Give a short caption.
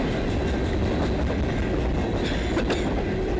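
Freight cars of a CN manifest train rolling past at track speed: a steady, loud rumble of steel wheels on the rails.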